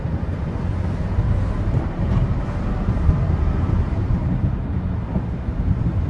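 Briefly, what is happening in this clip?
Steady low rumble of a Toyota Hiace Premio van on the move, its engine and road noise heard from inside the cabin.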